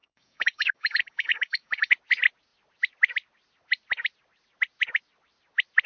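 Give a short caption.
Quail (batair) calling: short, sharp call notes, often in quick pairs, repeated with brief gaps.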